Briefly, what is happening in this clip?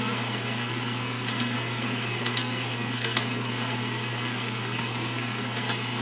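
Steady low electrical hum of running equipment, with a few sharp light clicks scattered through it, several in quick pairs.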